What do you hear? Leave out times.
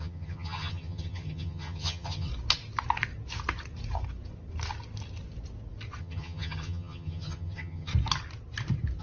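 Slime being kneaded and squeezed by hand.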